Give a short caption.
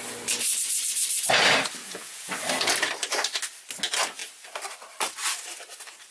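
A steel knife blade being sanded.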